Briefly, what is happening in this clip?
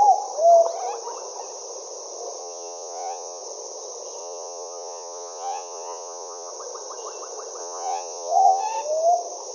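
Andaman cuckoo dove calling.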